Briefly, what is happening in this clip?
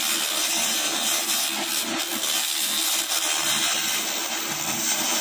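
200 W pulsed flat-top fiber laser cleaner ablating the dark coating from a wooden board: a steady, even hiss, with a faint steady hum underneath.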